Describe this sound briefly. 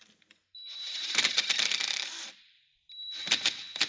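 Cordless drill/driver running in two short bursts, a steady high motor whine over a dense clatter, as it tightens a stainless steel T-bolt hose clamp on a silicone intake coupler.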